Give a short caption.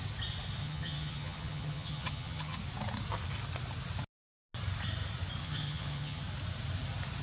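Steady high-pitched insect drone over a low rumble, with scattered faint clicks.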